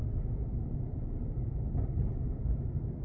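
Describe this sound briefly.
Low, steady rumble of a car driving slowly along a city street: road and engine noise.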